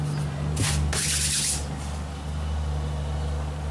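Hands rubbing and pressing ready-to-roll icing over a cake, with two brushing rubs about a second in, the second longer and the loudest. A steady low hum runs underneath.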